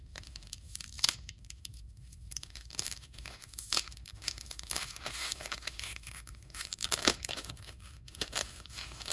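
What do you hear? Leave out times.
Wrapper of a 1993 Topps baseball card pack being torn and peeled open by hand, with irregular crackling and crinkling throughout.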